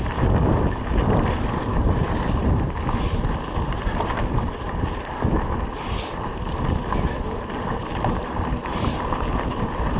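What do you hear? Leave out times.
Wind buffeting the camera microphone on a mountain bike ridden along a gravel dirt road, with the tyres crunching over loose stones and the bike rattling over bumps.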